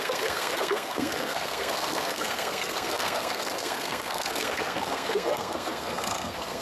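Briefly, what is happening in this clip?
Glacial mountain river rippling and flowing over rocks in a shallow riffle, a steady wash of water. A few sharp knocks stand out.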